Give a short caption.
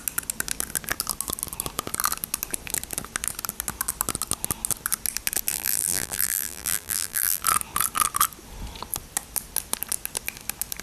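Rapid, dense clicking of long acrylic fingernails tapping on front teeth, close to an earphone-cable microphone.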